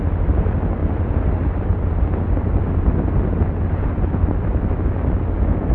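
Steady hiss with a low rumble: the surface noise of an old 1930s film print's optical soundtrack.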